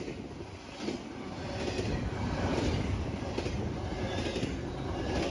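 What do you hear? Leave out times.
Norfolk Southern double-stack intermodal freight cars rolling past with a steady rumble.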